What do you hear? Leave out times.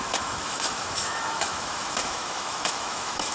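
Foam-padded striking bags swung on handles, slapping against a child's blocking arms and gloves.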